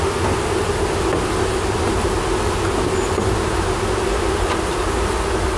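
Honey bees buzzing steadily from an open hive, with a couple of light clicks about a second in and again a couple of seconds later.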